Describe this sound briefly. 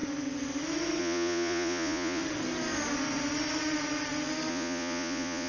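Electric motors and propellers of a small radio-controlled aircraft, heard close up from its onboard camera: a continuous buzzing whine whose pitch rises and dips several times with the throttle, over a faint constant high whine.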